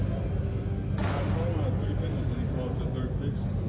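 A single sharp smack of a baseball impact about a second in, with a short echo from the large hall, over a steady low hum and faint distant voices.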